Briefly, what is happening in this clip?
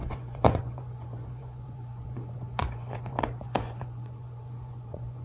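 Soft scattered taps and scuffs, about half a dozen spread unevenly, from a cat moving on a fabric sofa and a hand playing with its paw, over a steady low hum.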